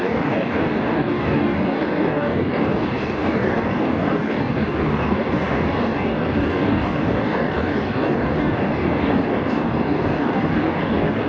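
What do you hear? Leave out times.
Freight train of loaded coal hopper cars rolling past close by: the steady running noise of steel wheels on the rails and the cars' rattle, even throughout.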